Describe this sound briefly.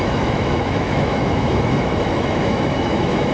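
Freight train running past on the rails, loud and steady.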